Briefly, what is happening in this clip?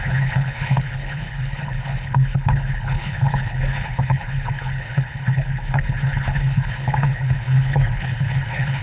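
Steady rumble of a boat under way on the water, with many short irregular knocks and taps.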